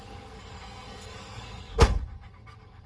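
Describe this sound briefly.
Steady low hum of a car idling, heard from inside the cabin.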